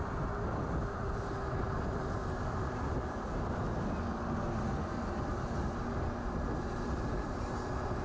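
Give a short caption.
Riding an electric bike at speed: wind rushing over the camera's microphone and tyre noise on the road, with a faint motor whine that slowly drifts in pitch.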